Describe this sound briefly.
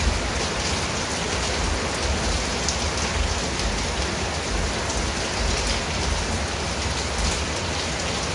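Steady rain falling at night: a dense, even hiss of rain with many close drop ticks, and no thunder.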